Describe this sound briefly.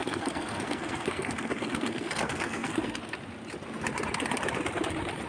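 A loft of domestic pigeons cooing steadily, with scattered sharp clicks and wing flaps as birds are driven out of their wire cages with a stick.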